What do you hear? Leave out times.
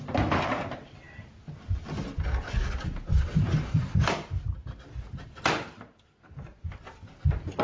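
Plastic trim and the rubber trunk-opening weatherstrip of a Tesla Model S being pried and pulled off by hand: irregular scraping, rustling and knocking.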